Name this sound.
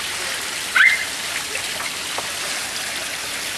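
puppy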